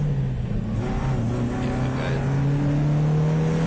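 Car engine heard from inside the cockpit, running hard on track. Its pitch dips briefly about a second in, then climbs slowly and steadily as the car accelerates.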